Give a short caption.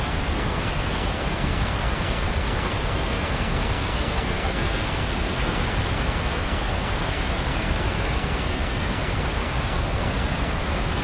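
Steady heavy rain, an even hiss with a low rumble underneath.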